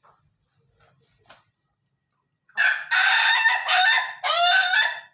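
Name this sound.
rooster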